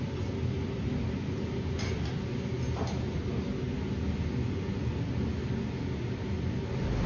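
Steady low mechanical hum with a few faint clinks of a metal fork against a stone plate. Near the end a louder hiss sets in as the steel teppan griddle comes back into shot.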